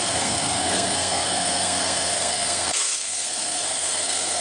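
Broad-gauge diesel locomotive passing close by as it pulls away from the station: a loud, steady hiss over a low pulsing engine beat. About three seconds in the low engine beat drops away sharply, leaving the hiss.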